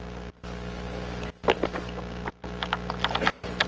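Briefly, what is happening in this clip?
Paper rustling and small clicks as the pages of a book are handled and turned, over a steady electrical hum.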